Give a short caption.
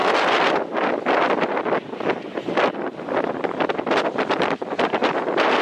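Wind buffeting the camera microphone: a loud, continuous rush that swells and drops in gusts.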